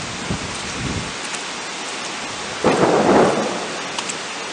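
Steady wind and rain noise from a thunderstorm, with a sudden loud crack of thunder about three seconds in that fades over about a second.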